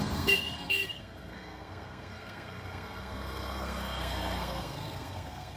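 Two short vehicle horn toots about half a second apart near the start, over the engine of a passing motorcycle. A low engine hum from street traffic swells and fades after them.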